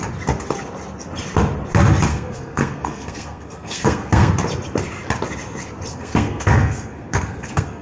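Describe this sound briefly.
A football being struck with the foot against a wall and controlled on the rebound, again and again.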